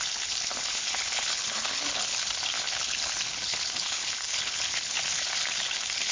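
Cut onions frying in hot oil with bay leaves in a kadai: a steady sizzle with many small crackles and pops, right after the onions went into the oil.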